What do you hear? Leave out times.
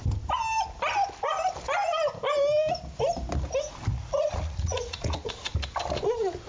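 Wolf-dog hybrid whining and yipping in a continuous string of short, high calls that rise and fall, protesting at being bathed.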